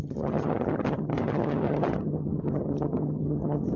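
Wind buffeting a phone's microphone in a loud, rough rumble, with irregular footfalls on loose dry earth.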